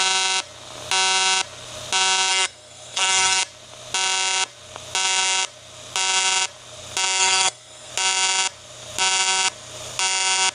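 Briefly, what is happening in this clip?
Everlast 210EXT TIG welder's AC arc on aluminium sheet during a fusion weld, set to pulse.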